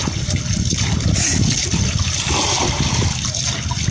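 Water dripping and trickling off a wet cast net as it is handled and gathered at the water's edge, with small irregular splashes.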